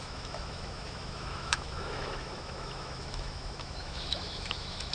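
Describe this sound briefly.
Steady rush of river water around a wading angler's legs, picked up on a GoPro, with a handful of sharp clicks scattered through it.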